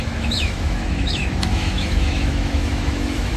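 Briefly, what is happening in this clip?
Distant CSR Qishuyan diesel-electric locomotive running as it rolls slowly toward the camera: a steady low rumble with a faint engine hum.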